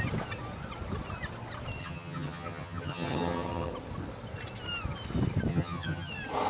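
A flock of gulls calling over the water, many short high cries overlapping. About three and a half seconds in, and again near the end, a humpback whale blows, a breathy whoosh with a low tone in it. Wind buffets the microphone at times.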